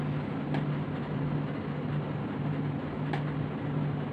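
Steady machine-like hum and hiss with a low drone pulsing on and off at an even beat, and two light clicks, about a second in and again near the end, as a knife scores a sheet of set dark chocolate.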